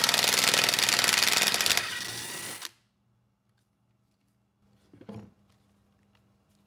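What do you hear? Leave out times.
Cordless impact driver running in five short bursts.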